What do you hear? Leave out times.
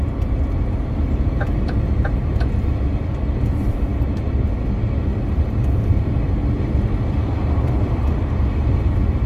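DAF CF 480 truck's PACCAR MX-13 six-cylinder diesel engine running, a steady low rumble.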